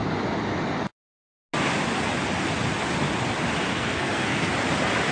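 Muddy floodwater rushing in a fast, turbulent torrent: a steady, even roar of water, broken by a brief dead silence about a second in where two clips are joined.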